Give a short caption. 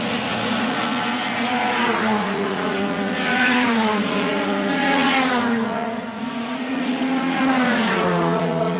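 Several saloon race cars running hard as a pack goes by. Their engine notes fall in pitch several times, with short rushes of louder noise as cars pass close.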